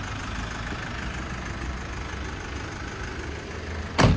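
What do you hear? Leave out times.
Jeep Wrangler's 2.8 CRD four-cylinder common-rail turbodiesel idling steadily with a low, even clatter.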